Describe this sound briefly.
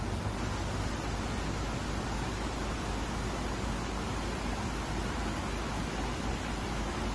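Water rushing steadily over a small rocky cascade of rapids.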